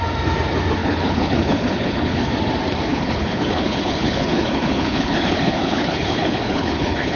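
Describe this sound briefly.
Union Pacific freight train led by an EMD SD70AH-T4 diesel locomotive.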